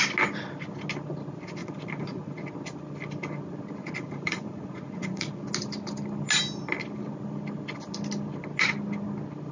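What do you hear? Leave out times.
Chef's knife chopping vegetables on a plastic cutting board.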